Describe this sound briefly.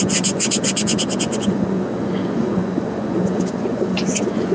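Marker scribbling on paper while colouring in, faint.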